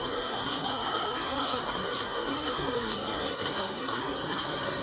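Freight cars rolling past on the rails: a steady rumble and rattle of wheels on track as the end of a freight train goes by.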